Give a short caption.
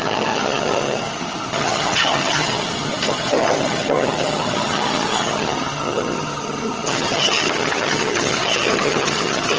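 Food-factory kitchen ambience.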